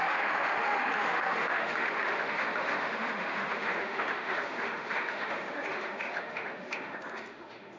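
Audience applauding, loud at first and dying away gradually.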